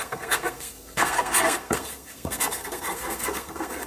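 Pen writing on paper: a run of short, irregular scratching strokes, the longest just after a second in.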